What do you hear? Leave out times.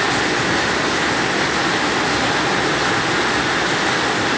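Steady heavy rain, a constant downpour drumming on a corrugated metal carport roof and splashing on the wet ground.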